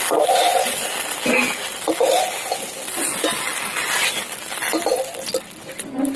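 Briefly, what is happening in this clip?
Hot mustard oil sizzling in a metal kadai as fried aubergine pieces are lifted out, the sizzle fading away. A metal spatula scrapes and knocks against the pan several times.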